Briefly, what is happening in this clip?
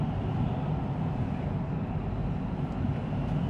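Steady running noise of an MRT Sungai Buloh–Kajang Line metro train (Siemens Inspiro) at speed in a tunnel, heard from on board at the front. A low rumble of steel wheels on rail, enclosed by the tunnel walls.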